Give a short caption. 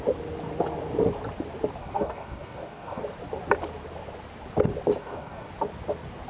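Irregular small knocks and splashes, water lapping against the boat's hull and the fish and tackle being handled, over a faint low steady hum.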